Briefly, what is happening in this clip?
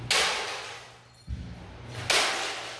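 Repeated sledgehammer blows smashing a plastic printer on a wooden stump.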